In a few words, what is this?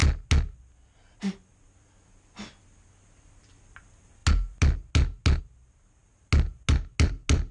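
hammer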